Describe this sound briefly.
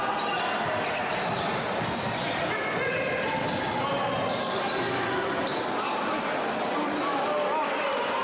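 Basketball game in a gym: a ball bouncing on the hardwood amid the steady mixed voices of players and spectators, echoing in the large hall.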